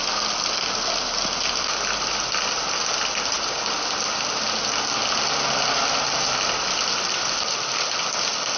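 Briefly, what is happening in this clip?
Heavy rain pouring onto pavement and parked cars: a steady hiss of dense pattering drops, with a low rumble that comes and goes.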